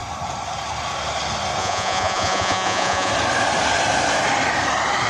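PLK WM-15Ak diesel track motor car (draisine) running light past at speed, its engine and wheels on the rails growing louder to a peak about three and a half seconds in, then dropping in pitch as it moves away.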